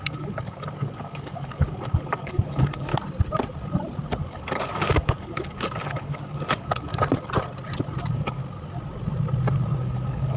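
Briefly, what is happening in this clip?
Wood-grain vinyl contact paper crinkling and crackling as it is handled and pressed onto a cabinet.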